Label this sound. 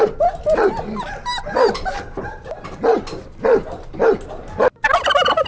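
turkey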